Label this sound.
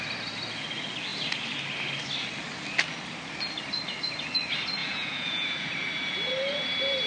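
outdoor ambience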